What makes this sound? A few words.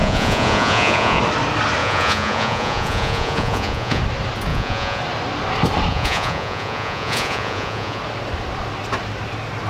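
car engine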